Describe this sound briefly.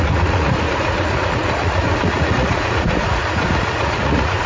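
Diesel engine of a red Belarus (MTZ) wheeled tractor running steadily while it pulls a plough through the soil.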